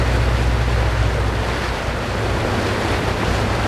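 Sportfishing boat's diesel engines running under way, a steady low rumble under the rush of the wake and wind buffeting the microphone.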